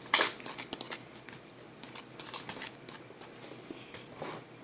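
Fluffy slime being stirred in a bowl with a utensil: irregular sticky clicks and smacks, the loudest about half a second in.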